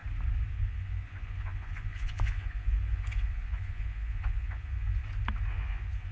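Steady low motor rumble aboard a fishing boat, with scattered light clicks and knocks as a handline is hauled in hand over hand and worked at the rail.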